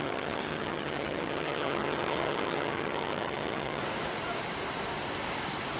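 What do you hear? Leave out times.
Road traffic crossing railway tracks: truck engines and motorcycles running as they drive over the level crossing, in a steady mix of engine and tyre noise.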